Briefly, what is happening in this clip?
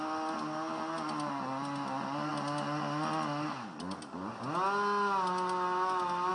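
Chainsaw cutting into a large willow trunk.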